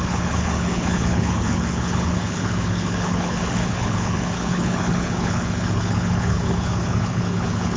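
Boat's engine running steadily, a constant low hum and rumble.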